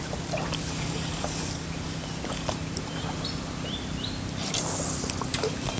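Fishing rod and reel being worked on a cast: scattered clicks and brief swishes as a lure is cast toward the bank, with a few short bird chirps and a faint steady low hum underneath.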